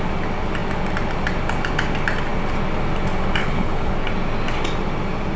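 Light plastic clicks and ticks from fingers handling a Cadbury Dairy Milk Lickables plastic cup and its lid. A quick run of small ticks comes about a second in, scattered clicks follow, and a sharper click comes near the end.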